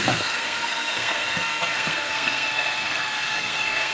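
Electric drill turning a food strainer (applesauce maker) in place of its hand crank, running steadily with a constant whine as cooked apples are forced through the screen.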